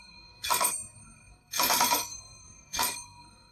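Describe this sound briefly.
The electric bell of a replica 1895 Popov coherer radio receiver ringing in bursts as spark-transmitter signals arrive, its hammer rattling against the metal gong. One or two strikes make a dot and a longer run of strikes makes a dash, so the short and long rings spell out Morse code.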